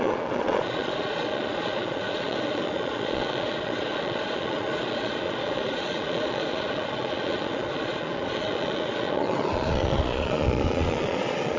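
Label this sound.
gas torch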